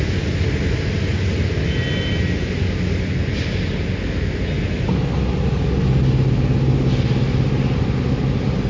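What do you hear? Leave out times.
A steady low engine rumble, like a motor vehicle running.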